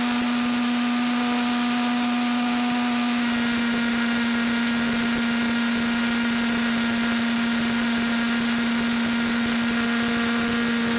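Beck Technologies 4 lb thrust thermojet, a valveless stainless-steel pulsejet running on propane: a loud, steady drone on one strong low pitch with higher overtones, over a dense hiss.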